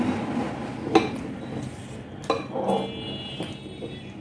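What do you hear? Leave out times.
Close-up eating sounds: flaky lachcha paratha being torn by hand on glass plates, with scattered sharp clinks and taps against the glass.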